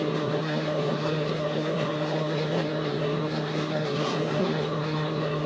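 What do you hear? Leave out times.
A steady low electrical hum, with faint brief rustles of thin raincoat fabric being handled now and then.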